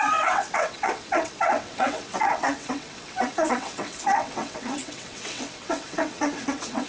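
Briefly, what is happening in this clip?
Two-week-old Labrador retriever puppies whimpering.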